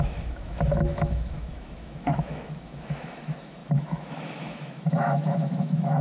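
Handling noise from a scoped gun being shifted and aimed: scattered sharp knocks and low rumbling rubs, with a run of short scraping sounds near the end.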